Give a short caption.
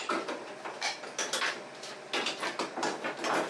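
Metal clinking and clanking in irregular clusters, with quieter gaps between, over a low steady hum.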